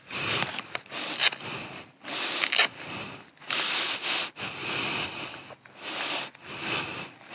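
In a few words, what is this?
clothing rustle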